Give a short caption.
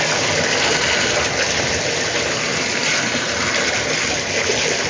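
Water running steadily from a bathtub spout into the tub as it fills.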